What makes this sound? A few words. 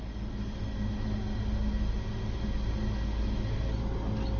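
machinery hum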